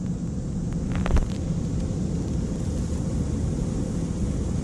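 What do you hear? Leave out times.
Steady low mechanical rumble heard from inside a car in an automatic car wash bay.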